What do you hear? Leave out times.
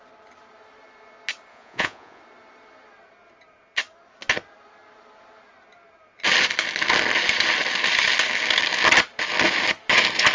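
Stick-welding arc on steel rebar and plate: the electrode is struck with several short sharp cracks.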